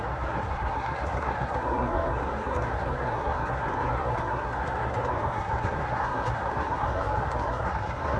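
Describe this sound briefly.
Vintage John Deere tractor engine running steadily with a rapid low beat as it tows a wagon, heard from the wagon behind, with the wagon's running rattle mixed in.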